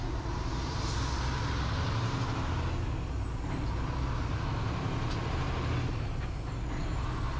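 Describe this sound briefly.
Cummins X15 diesel engine of a Kenworth T800 dump truck running under way, heard from inside the cab over road and wind noise. The engine note dips briefly a few times as the manual transmission is shifted up through the gears.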